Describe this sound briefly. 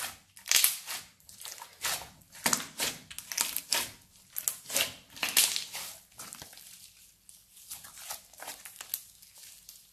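Crunchy slime being squeezed, folded and stretched by hand, giving irregular runs of sharp crackles and pops.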